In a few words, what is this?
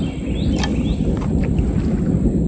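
bird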